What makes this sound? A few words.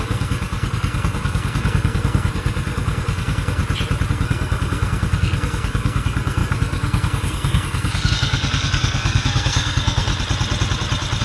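motorcycle engine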